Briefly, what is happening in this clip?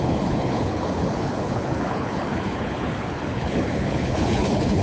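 Ocean surf breaking and washing up a sandy beach.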